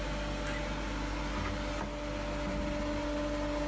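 Steady machine hum with a constant tone, from something running in the workshop, and one sharp click about one and a half seconds in.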